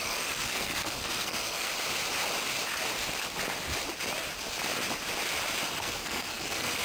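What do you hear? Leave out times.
Steady hiss of skis sliding and scraping over packed snow on a downhill run.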